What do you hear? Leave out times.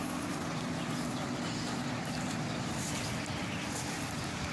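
Steady low background rumble, even throughout, with a few faint clicks.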